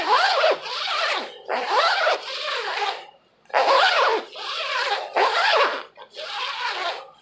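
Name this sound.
zipper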